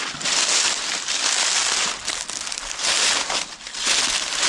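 Footsteps crunching through deep dry fallen leaves at a steady walking pace, about one step every second.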